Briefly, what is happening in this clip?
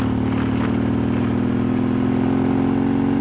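Trail motorcycle engine under way, its pitch climbing slowly as it pulls in one gear.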